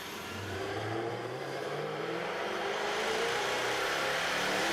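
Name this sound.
car engine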